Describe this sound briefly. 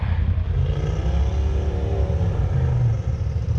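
Polaris RZR Turbo S side-by-side engine running under light throttle while being driven up onto a trailer, its pitch rising and falling several times as the throttle is worked.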